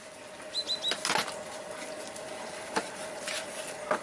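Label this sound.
cordless drill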